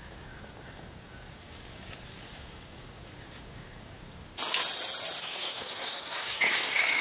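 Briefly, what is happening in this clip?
Steady high-pitched chorus of Amazon rainforest insects, its pitch and loudness changing abruptly several times.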